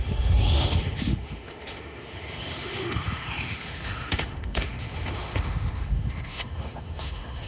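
Traxxas Stampede 4x4 electric RC monster truck running with a faint steady motor whine, then landing a jump on concrete: a sharp hit about halfway through and a second smaller hit half a second later, followed by light rattles.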